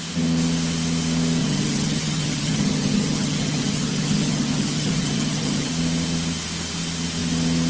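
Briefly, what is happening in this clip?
Single-engine light aircraft's piston engine and propeller droning steadily at climb power just after take-off, heard from inside the cockpit. A faint steady high whine sits above the drone.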